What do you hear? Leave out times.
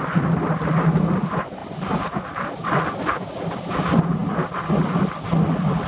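Wind rushing and buffeting over the microphone of a handlebar-mounted action camera on a moving road bike, loud and gusting, with a steady low hum underneath.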